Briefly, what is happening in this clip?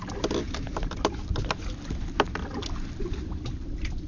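Water sloshing and trickling around a small fishing boat over a low steady rumble, with scattered light clicks and knocks.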